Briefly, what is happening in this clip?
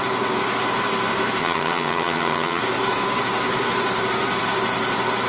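Metal lathe running steadily while cutting an aftermarket Stihl MS 660 chainsaw cylinder.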